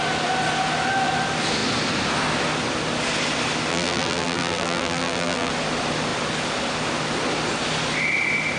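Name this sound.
background noise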